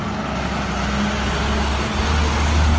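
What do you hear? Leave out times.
2003 Blue Bird International 3800 school bus's diesel engine, a low steady rumble while the bus waits down the street.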